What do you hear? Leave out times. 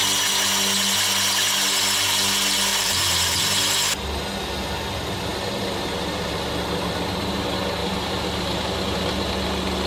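Cordless drill boring through a steel trailer rail, the motor running steadily under load as the bit cuts the metal.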